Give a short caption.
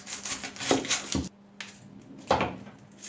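Knife peeling the dry papery skin off an onion, the skin crackling and tearing in quick small clicks, with a few sharp knocks of the knife on a wooden cutting board.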